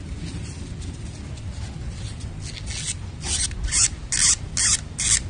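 Tissue paper rubbing over a small brass carburetor fitting as it is wiped clean. About two and a half seconds in comes a quick run of about seven short papery rubs, a little under half a second apart.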